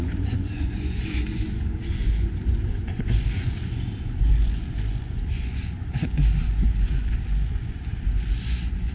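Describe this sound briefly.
Night street ambience: a steady low rumble of traffic.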